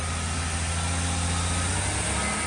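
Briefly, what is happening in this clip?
Caterpillar 966H wheel loader's diesel engine revving up and falling back repeatedly as it works, loading sand.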